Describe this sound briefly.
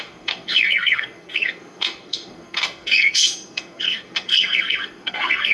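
Pet budgerigars chattering without a break: a fast, jumbled run of short chirps, warbles and squawks.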